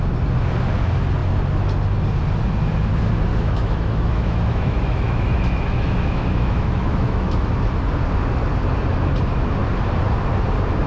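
Steady rumble of a moving road vehicle, tyre, engine and traffic noise running without a break, with a few faint clicks.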